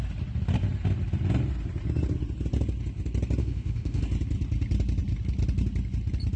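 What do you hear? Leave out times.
ATV engine running hard under load with its tyres spinning in deep mud, mud and water spattering and clattering against the machine.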